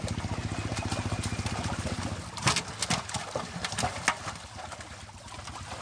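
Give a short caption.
Live fish thrashing in a seine net drawn tight in shallow pond water: sloshing water and many short, sharp splashes.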